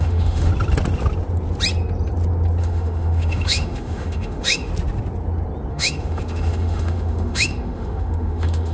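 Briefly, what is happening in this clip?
Birds calling at a seed feeder.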